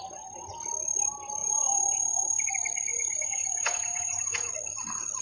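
An insect's steady high-pitched trill runs on without a break. About halfway through, a second, lower pulsed call sounds for about a second, and there are a few faint clicks.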